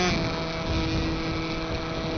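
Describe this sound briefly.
RC model plane's motor and propeller, heard from the onboard camera, spooling up for takeoff.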